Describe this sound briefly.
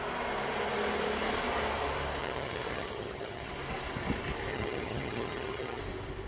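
A motor vehicle passing along the street.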